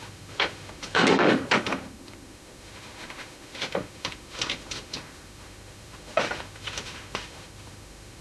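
A loud knock about one and a half seconds in, followed by a short low ringing, then scattered light knocks and clicks of things being handled.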